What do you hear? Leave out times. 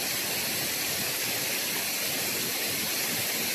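Steady rushing hiss of fast-flowing water from a jungle waterfall or stream.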